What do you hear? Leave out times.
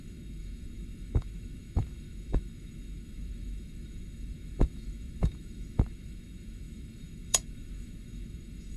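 Bathroom sink tap turned on and running.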